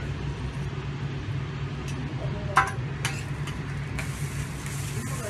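Metal knife and spatula clinking against a steel teppanyaki griddle, one sharp clink about halfway through and a few lighter ones after, over a steady low hum. Kobe beef sizzles on the hot griddle, the sizzle growing louder in the last couple of seconds.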